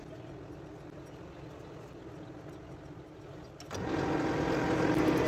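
Metal-turning lathe and workshop machinery humming steadily. The hum is quiet at first and jumps suddenly to a much louder running drone about four seconds in. A fast, even ticking joins it near the end.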